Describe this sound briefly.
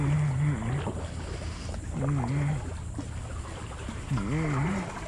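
Kayak paddle strokes: the blade splashing into the water and water trickling and dripping off it, with faint voices now and then.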